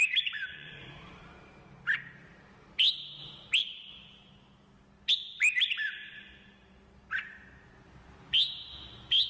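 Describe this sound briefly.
Red-whiskered bulbul singing.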